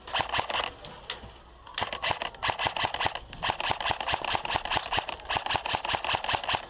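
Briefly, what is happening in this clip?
G&P M4 airsoft electric gun firing on full auto.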